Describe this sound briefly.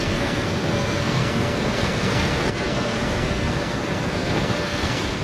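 River whitewater rapids rushing and churning around a kayak, a loud, steady rush of turbulent water with wind buffeting the microphone.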